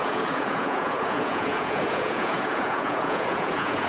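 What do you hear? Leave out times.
Steady machinery noise, an even rushing din with a faint hum, from a running four-roller plate bending machine in a sheet-metal shop.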